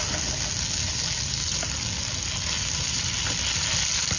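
Squid rings, carrot and long beans sizzling steadily as they are stir-fried in a wok, with a light scrape of the spatula against the pan near the end.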